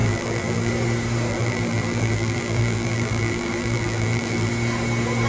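Steady mechanical hum: a low drone with a faint high whine over an even rushing noise, like building ventilation or electrical equipment, with one short click near the end.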